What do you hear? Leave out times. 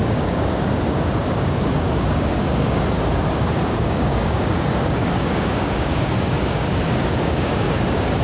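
Steady rush of a swollen river pouring over a dam spillway and churning down rocky rapids.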